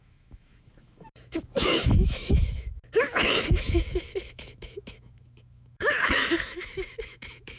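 A woman sneezing three times, about two, three and a half and six seconds in, each a loud, sudden burst. The sneezes are brought on by tickling her nose with a tissue.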